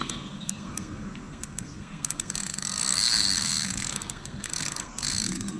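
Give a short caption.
A hooked carp thrashing and splashing at the surface of the water as it is played in.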